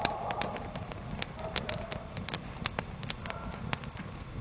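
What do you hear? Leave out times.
A young fire of dry spruce twigs and kindling crackling as it catches, with many sharp, irregular snaps and pops.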